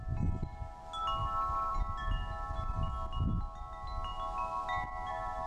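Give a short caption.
Wind chimes ringing: many bright, overlapping notes struck at random that ring on and fade.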